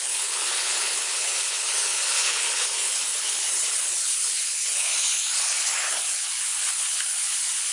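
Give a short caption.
Monster steam cleaner jetting steam in a steady, continuous hiss as it is worked over bathroom floor tile and a plastic dog potty tray.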